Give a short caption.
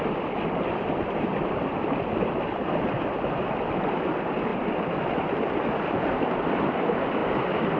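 Steady rush of fast-flowing river water over shallow rapids.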